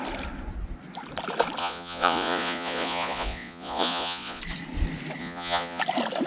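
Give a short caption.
Hooked rainbow trout splashing at the surface of shallow water in short, irregular bursts as it is played on a line.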